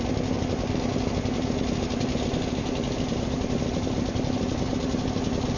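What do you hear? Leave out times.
An engine running steadily at one constant speed, a fast even chatter over a steady hum that does not change.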